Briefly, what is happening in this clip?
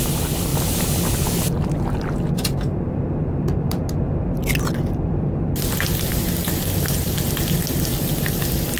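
Curry being cooked: wet squishing and scraping of a thick sauce, with small clicks, over a steady low hum.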